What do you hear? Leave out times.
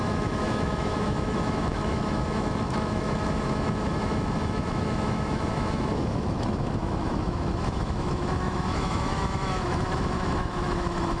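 TM KZ10B 125 cc two-stroke shifter kart engine at racing speed, heard over road and wind noise.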